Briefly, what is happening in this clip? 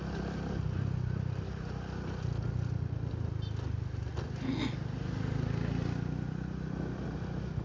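Motorcycle engine running steadily while riding at road speed.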